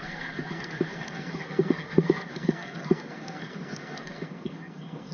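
Conventional fishing reel being cranked to bring in a hooked fish, a faint steady whir with scattered soft clicks.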